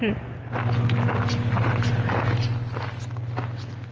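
Footsteps on gravel with some rustling, over a steady low hum that cuts off near the end.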